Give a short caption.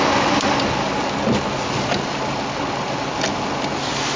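Heater blower fan hissing through the dash vents of a 1999 Subaru Legacy with the engine idling, while the climate-control slider and knob are worked, giving several small clicks and a soft knock.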